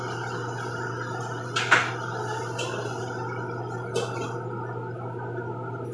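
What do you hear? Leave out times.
Steady kitchen hum and hiss while food cooks on the stove.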